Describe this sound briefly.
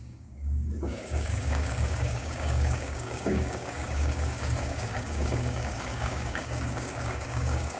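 Potato-fenugreek curry gravy simmering in a pan on the stove.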